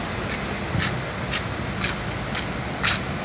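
Footsteps at an even walking pace, about two a second, over a steady low rumble of road traffic.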